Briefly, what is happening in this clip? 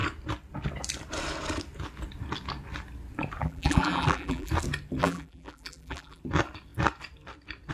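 Close-miked eating of spicy fried rice: wet chewing, crunching and lip smacks with light clicks of chopsticks and a spoon.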